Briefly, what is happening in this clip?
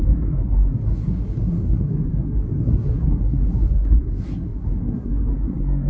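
Steady low rumble of road and engine noise heard inside a moving car's cabin.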